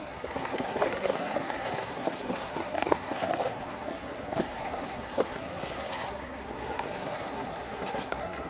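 RC rock crawler with twin motor-on-axle Novak Fifty Five motors crawling over rock: a steady drivetrain whirr under irregular clicks, knocks and crunches as the tyres scrabble on the stone, busiest in the first few seconds.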